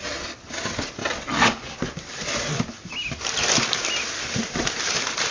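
Crumpled brown packing paper rustling and crinkling, with irregular crackles, as it is pulled out of a cardboard shipping box.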